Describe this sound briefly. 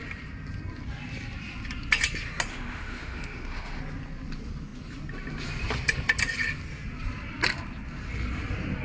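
Clothes hangers clicking and clinking on a metal clothing rail as shirts are flipped through and lifted off the rack.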